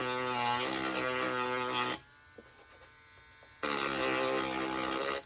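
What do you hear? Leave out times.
Dremel rotary tool running as a steady pitched whine while grinding raised detail flush on a plastic model kit part.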